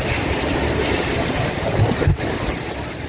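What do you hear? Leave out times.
Busy street ambience: indistinct voices of people around the food stalls over a steady low traffic rumble.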